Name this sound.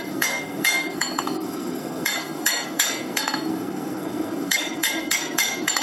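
hammer and anvil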